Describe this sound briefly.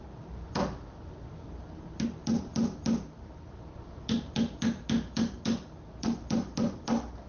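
Claw hammer tapping the two-nail plastic feet into the bottom edge of an IKEA Malm bed's leg panel.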